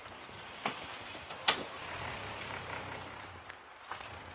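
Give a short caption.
Vehicles moving on a slushy street.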